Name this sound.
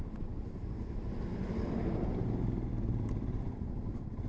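motorcycle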